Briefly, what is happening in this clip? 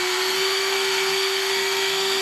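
Electric drill spinning a polishing disc with blue polishing compound against a Honda motorcycle engine's side cover.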